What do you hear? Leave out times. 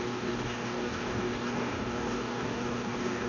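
Sunbeam MixMaster Heritage Series stand mixer running steadily, its 350-watt motor humming as the twin standard beaters churn thick creamed butter-and-sugar cookie batter in a stainless steel bowl.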